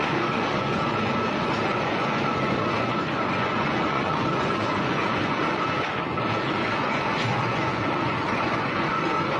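Clay brick-making machinery running: a gear-driven brick extruder and its feed conveyor give a steady, loud mechanical clatter with a constant high hum.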